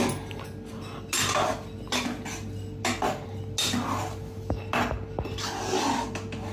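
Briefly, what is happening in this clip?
Metal ladle knocking and scraping against the inside of a pressure cooker pot as thick dal khichdi is stirred after water is added, with a steel pot clanking against the rim; about ten irregular clinks and knocks.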